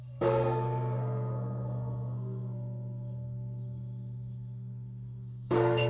H2Orchester des Mobilen Musik Museums - Instrument Wassergong - temporärer Standort - VW Autostadt
weitere Informationen unter